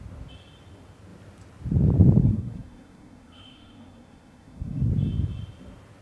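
Three low, muffled puffs of noise on the microphone, the loudest about one and a half seconds in, like air or wind buffeting it. Between them a bird outside gives three short, thin high chirps.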